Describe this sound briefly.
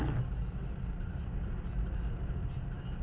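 Steady low rumble of engine and tyre noise inside the cabin of a car driving on the open road.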